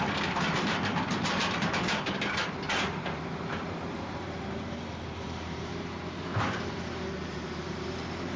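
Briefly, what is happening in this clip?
Hitachi crawler excavator's diesel engine running steadily.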